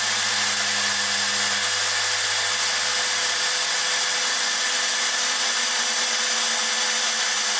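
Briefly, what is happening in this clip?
Makita trim router running as the spindle of a CNC machine, cutting a rosette channel into an acoustic guitar top: a steady high whine.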